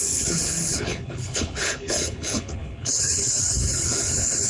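Hissing that stops about a second in, then a second spell of hissing from about three seconds in that breaks off near the end.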